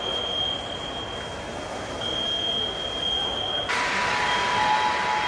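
On-scene sound of a fire in an airport terminal hall: a steady rushing noise with a thin, high, steady tone that drops out and comes back. About three and a half seconds in it cuts abruptly to a louder hiss carrying a lower steady tone.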